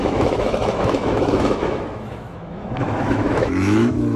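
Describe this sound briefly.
A car engine is revved in quick blips.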